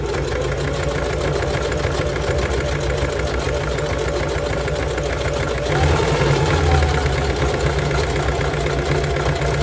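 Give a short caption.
Singer Heavy Duty sewing machine running steadily at speed, its needle stitching through braided climbing rope with a fast, even rhythm.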